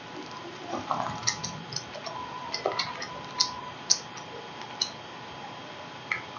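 Irregular light clicks and taps, about a dozen in a cluster and a few more near the end, as small objects are handled close to the microphone. A faint steady hum sits underneath.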